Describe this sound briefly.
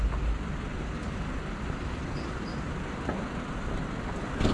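City street ambience dominated by a steady rumble of road traffic.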